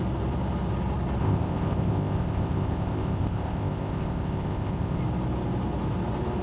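Cessna 172's piston engine and propeller running steadily, a constant drone heard from inside the cockpit.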